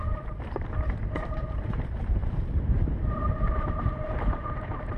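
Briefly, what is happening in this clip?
Mountain bike descending a rough dirt and rock trail, heard from a helmet camera: wind buffeting the microphone and a steady rumble and rattle from the tyres and frame.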